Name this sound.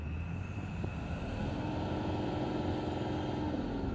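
diesel engine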